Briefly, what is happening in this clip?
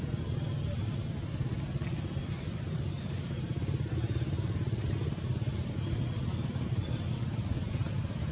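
A steady low rumble that runs evenly, with no distinct calls or knocks standing out.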